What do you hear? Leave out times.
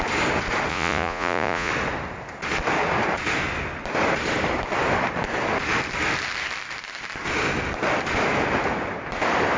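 Fireworks going off overhead in a dense, unbroken run of crackles and bangs.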